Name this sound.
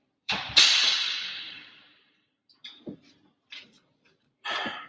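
handling noise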